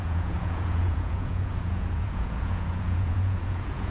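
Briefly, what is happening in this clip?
City street traffic: cars passing along the road, over a steady low engine hum.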